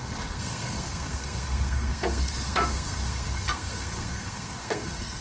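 Crab cakes sizzling on a hot gas flat-top griddle, with four short metal clinks from the steel spatula, the loudest about halfway through.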